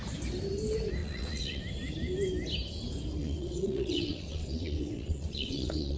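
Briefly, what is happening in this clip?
Racing pigeons cooing in the loft.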